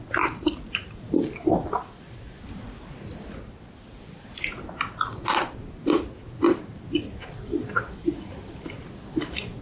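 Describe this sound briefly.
Close-miked mouth sounds of a person chewing chocolate dessert: irregular wet, clicky chews and smacks, with a couple of brief pauses.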